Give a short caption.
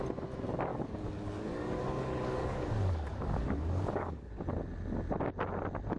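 Yamaha snowmobile engine running under way, heard from the rider's seat.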